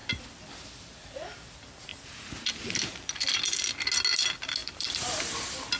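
Painted wooden beads of a bead-maze toy clacking against each other and the wire loops as they are pushed along, a few clicks at the start, then a dense rattle of clicks from about two and a half to four and a half seconds in.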